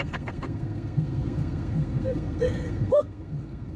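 Car engine idling with a steady low rumble, under a few short vocal sounds: a quick run of pitched sounds fading out at the start and a brief high squeak about three seconds in.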